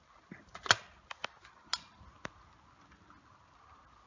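Sharp mechanical clicks and clacks of an over-and-under shotgun being handled and loaded: about six clicks in quick succession over the first two and a half seconds, the loudest about a second in.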